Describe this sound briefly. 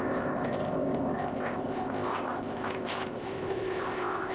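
Cardboard package being torn open and its wrapping handled.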